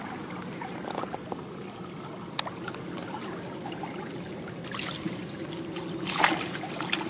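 Shallow ditch water trickling, with scattered light splashes and clicks as a mesh net is waded in and pushed into the water; the loudest splash comes about six and a half seconds in.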